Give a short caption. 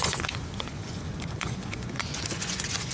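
A foil food pouch is stirred with a spoon and handled, giving a few light clicks and rustles.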